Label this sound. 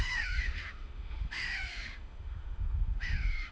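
bird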